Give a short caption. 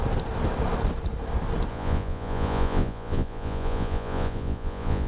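Wind buffeting the microphone of a motorcycle cruising at about 80 km/h, over the steady drone of its engine and tyres, with a constant hum running through it.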